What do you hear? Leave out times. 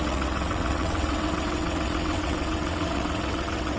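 Tractor-mounted combine harvester, its New Holland tractor's diesel engine running steadily as the machine moves slowly.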